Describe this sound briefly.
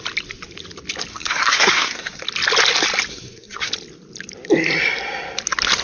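Shallow lake water splashing and sloshing in several bouts as a caught fish is dipped and swished about in it by hand.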